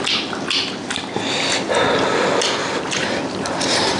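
A person eating hot food close to the microphone: irregular sharp clicks and smacks of chewing, with a short slurp about two seconds in and another near the end.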